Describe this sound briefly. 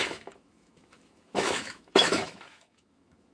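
Litter on a floor being knocked about.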